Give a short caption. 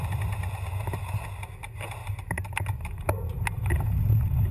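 Wind buffeting the microphone of a camera riding along on a road bike in motion.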